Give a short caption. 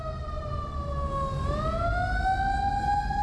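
Fire engine siren wailing as it passes.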